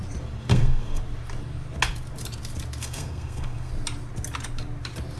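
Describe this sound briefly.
Light metallic clicks and scrapes of a screwdriver blade working against a ring on a metal tripod column stud.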